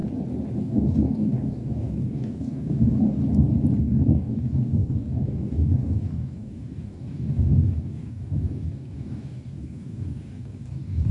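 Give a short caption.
A long roll of thunder.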